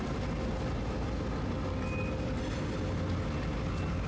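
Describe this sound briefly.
Diesel-electric freight locomotives, EMD units and an ex-Conrail GE Super 7 (B23-7S) rebuild, running past close by with a steady loud rumble of engines and wheels on rail.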